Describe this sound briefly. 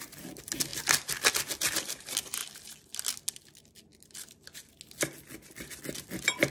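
Kitchen scissors cutting through a crisp deep-fried pork loin cutlet (tonkatsu), the breaded crust crunching and crackling with each cut. The cuts come in runs with short pauses between them.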